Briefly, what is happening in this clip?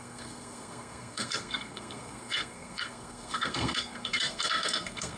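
Allen wrench clicking against a screw and the stand as the screw is tightened by hand.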